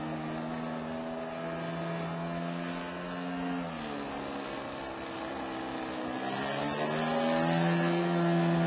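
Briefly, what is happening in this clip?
Engine and propeller of a radio-controlled Seagull Decathlon model airplane in flight, running with a steady pitched drone.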